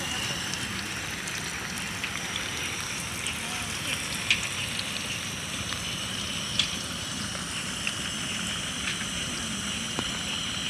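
Spinach-and-radish pakora batter deep-frying in hot ghee in a karahi: a steady sizzle with scattered small crackles and a few sharper pops.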